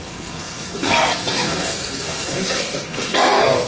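A person coughing: a short cough about a second in and a louder one near the end, with faint murmured speech between.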